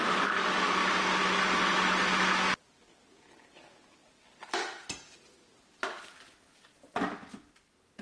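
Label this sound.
blender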